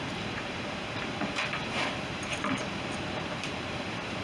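A few faint metallic clicks and taps as the Honda CB350's transmission gears and shafts are moved and seated by hand in the crankcase half, clustered between about one and a half and three seconds in, with one more later.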